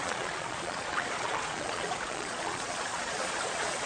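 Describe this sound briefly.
Lake water lapping and trickling against the shore, a steady, even splashing.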